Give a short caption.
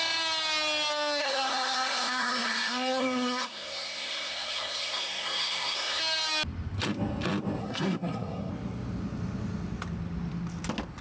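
Power drill cutting a hole through a plywood ceiling panel.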